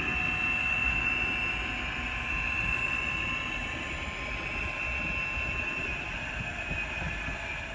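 N scale model locomotive's DCC sound decoder playing a GP38-2 diesel engine sound through its tiny speaker as the model runs, a steady thin running sound with a high whine.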